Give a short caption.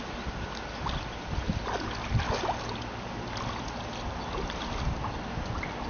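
Wind buffeting the microphone.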